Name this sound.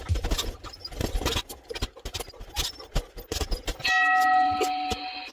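punching bag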